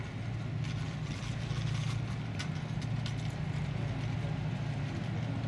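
Towboat's diesel engines giving a steady low drone across the river as they push a heavy barge tow upstream, laboring under the load. A few faint clicks sound over it.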